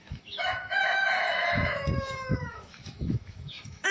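A rooster crowing once: one long call of about two seconds that dips in pitch at its end.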